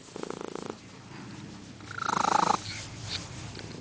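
Domestic cat purring loudly, rising and falling with its breathing: a softer burst of purring just after the start and a louder one about two seconds in.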